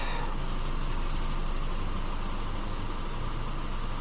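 2010 Subaru Forester's flat-four engine idling steadily, heard from inside the cabin as a low, even hum.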